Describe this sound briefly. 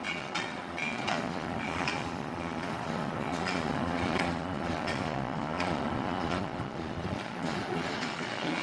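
Semi tractor's diesel engine running at low speed as it pulls a metal livestock trailer at a crawl, with frequent irregular metallic clanks and rattles from the rig.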